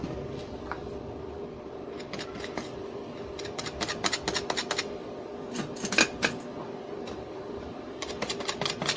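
Short metallic clicks, taps and scrapes as steel bar pieces and a stick-welding electrode holder are handled and set in place on a concrete floor, over a steady hum. The clicks get busier from about seven and a half seconds in, with a quick scratchy run near the end.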